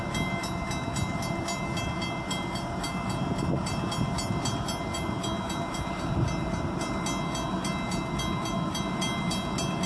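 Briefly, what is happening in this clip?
Railroad grade-crossing warning bells ringing steadily while the crossing is active for an approaching train. Under them is a low rumble, with a few brief thumps.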